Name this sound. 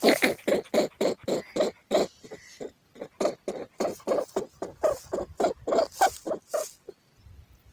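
hare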